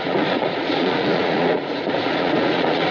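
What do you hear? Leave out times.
Passenger carriage running along the line, heard from an open window.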